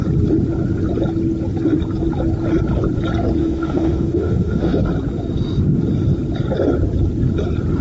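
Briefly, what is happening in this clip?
Seaside ambience: water lapping against a rocky seawall, with wind rumbling on the microphone and small clicks from hands handling fishing line and a tiny fish.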